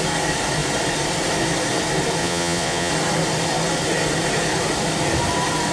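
Steam hissing steadily from a small black steam tank locomotive, venting in a plume low beside the cab, with a faint low hum underneath.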